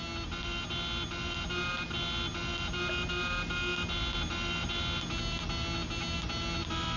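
Electric whine of the CRC-Evans M-300C welding bug's torch oscillation drive: several steady high tones over a low hum that cut in and out and shift every fraction of a second as the torch swings side to side.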